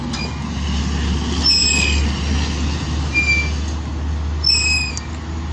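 Metal chain swing squeaking in short high-pitched squeaks about every second and a half as it swings back and forth, over a steady low rumble.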